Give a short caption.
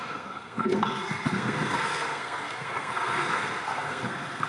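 A documentary's soundtrack heard through a hall's loudspeakers: wind and water at a lakeshore, uneven and gusty.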